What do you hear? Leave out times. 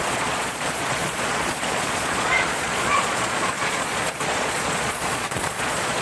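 Heavy rain pouring down, a dense steady hiss of rain falling on pavement and leaves.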